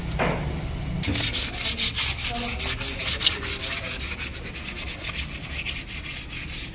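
Hand sanding with a sheet of sandpaper on a gold-painted wooden calligraphy cutout. Quick back-and-forth scratching strokes, several a second, begin about one and a half seconds in and keep an even rhythm.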